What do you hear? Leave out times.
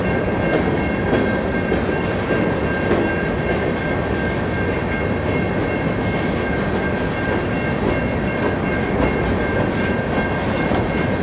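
Loaded rock-train hopper cars rolling past in reverse. The steel wheels clack over the rail joints, with a steady high-pitched wheel squeal running under it.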